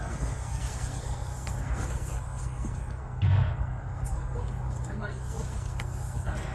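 Steady low background rumble with faint distant voices, and a single low thump about three and a half seconds in.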